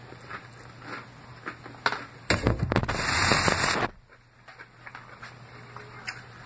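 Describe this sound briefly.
Close-up chewing of salad: small crunches and mouth clicks.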